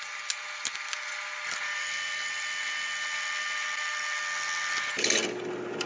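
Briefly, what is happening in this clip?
Drill press boring a 1-inch hole in a glued-up wood block with a Forstner bit: a steady motor whine over the rasping hiss of the bit cutting and throwing chips.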